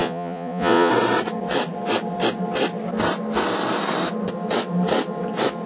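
MIG welder arc crackling in short bursts, several a second, with two longer continuous runs, one about a second in and one near the four-second mark, as beads are laid on a frame of 1-inch square mild-steel tubing to weld up its tacked joints.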